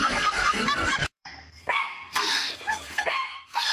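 A loud, busy jumble of sound cuts off abruptly about a second in. After it a dog in a wire crate gives a series of short yips and whines.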